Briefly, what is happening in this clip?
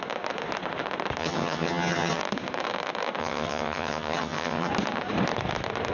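Large fireworks display firing nonstop: a dense barrage of shell bursts, bangs and crackling from aerial shells and candles, with no let-up.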